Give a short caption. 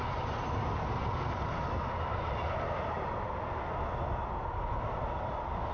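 Train running past on the line: a long, steady rumble of wheels on the rails with a steady hum above it.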